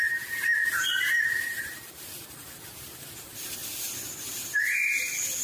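A clear whistle held for about two seconds, wavering slightly in pitch, then a short upward-sliding whistle about four and a half seconds in. A thin, high, steady tone comes in partway through.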